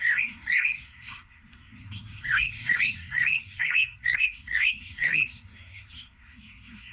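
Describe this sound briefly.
Cockatiels whistling.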